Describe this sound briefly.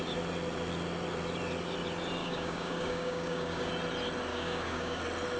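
Kubota M6040 tractor's four-cylinder diesel engine running steadily as the tractor pulls a rear rotavator through wet paddy mud.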